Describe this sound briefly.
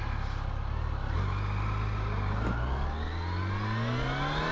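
Yamaha FJR1300 motorcycle's inline-four engine running steadily.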